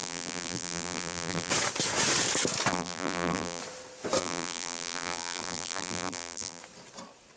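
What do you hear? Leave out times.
Rustling and scraping of clothing and tent fabric with scattered knocks as someone moves about inside an ice-fishing tent.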